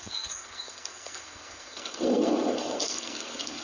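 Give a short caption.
Thunder rumbling in two rolls.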